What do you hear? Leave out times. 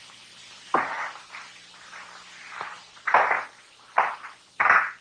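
Steaming ground bubbling and plopping.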